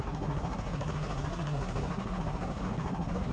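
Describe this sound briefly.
Helicopter in flight: a steady, unbroken drone of rotor and engine with a strong constant low hum, picked up by a camera mounted on the outside of the airframe.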